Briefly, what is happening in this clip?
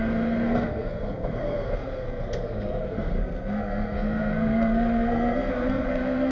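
Honda Civic rally car at speed, heard from inside the cabin: the engine is worked hard, its note breaking off and climbing again several times through gear changes, over a constant low rumble of road and tyre noise. A few sharp knocks come through now and then.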